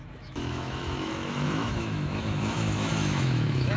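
Small motorcycle engine running from about half a second in, its pitch rising and falling slightly with the throttle.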